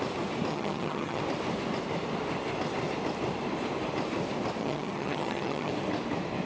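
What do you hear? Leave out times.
18-coach passenger train hauled by a WAP-5 electric locomotive passing close by. The coaches' wheels run steadily and loudly over the rails.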